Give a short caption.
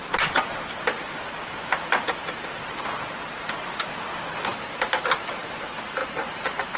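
Irregular small clicks and taps of plastic cable connectors and cables being handled and pushed into place inside a steel computer case.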